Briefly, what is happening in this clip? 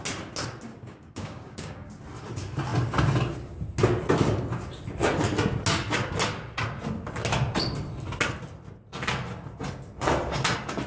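Tin snips cutting across a corrugated metal roofing panel: a steady run of crunching snips through the sheet metal.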